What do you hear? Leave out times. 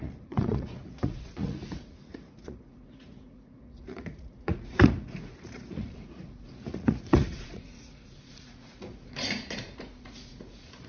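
Handling noise from leather high-top sneakers being lifted and shifted in their cardboard box: scattered knocks and rustles.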